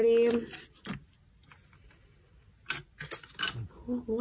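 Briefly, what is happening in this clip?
Paper envelope and banknotes being handled.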